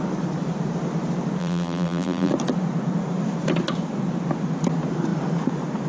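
A handful of short, sharp clicks and knocks, most of them bunched near the middle, from pole-fishing tackle being handled, over a steady low background hum.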